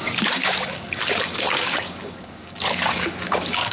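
Hooked snook thrashing at the surface beside the boat, splashing in three bursts as it is drawn in to hand.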